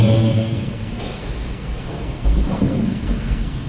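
Handheld microphone handling noise: a low rumble with a few dull thumps as the microphone is lowered and set down on a table.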